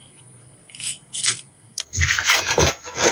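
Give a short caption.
Black cardstock rustling and scraping under the hands as panels are pressed down, glued and folded.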